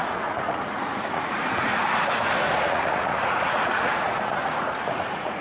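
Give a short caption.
Road traffic passing on a bridge roadway.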